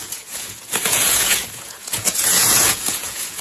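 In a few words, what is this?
plastic wrap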